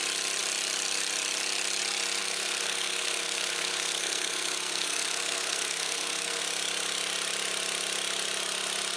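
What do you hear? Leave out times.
Garden tractor engine idling steadily.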